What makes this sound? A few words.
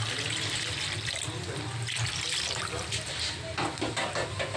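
pouring water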